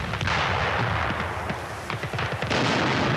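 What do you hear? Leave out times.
Artillery fire from flak and assault guns.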